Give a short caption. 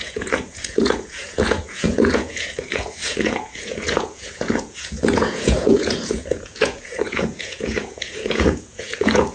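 An English cream golden retriever licking and nibbling at his own paw, heard close up.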